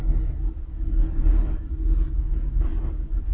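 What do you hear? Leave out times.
Cabin noise of an electric minibus driving over stone paving: a heavy low rumble from the tyres, with irregular rattles and knocks from the body, over a steady hum.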